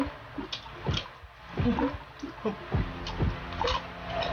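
Close-up eating sounds of sour mango dipped in shrimp paste: wet chewing with separate mouth clicks and smacks, roughly one every half second.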